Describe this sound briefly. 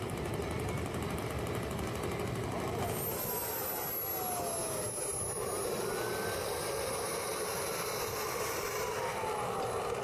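Radio-controlled model aircraft running: a steady rushing roar with a high, thin jet whine that slowly falls in pitch, while engine notes rise and fall as planes move.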